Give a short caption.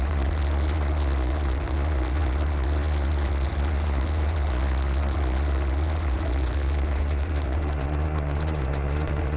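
Arctic Cat ATV engine running steadily while riding.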